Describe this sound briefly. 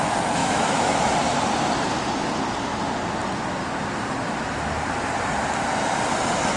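Police cars driving past one after another: a steady wash of engine and tyre noise that swells and eases gently as each car goes by.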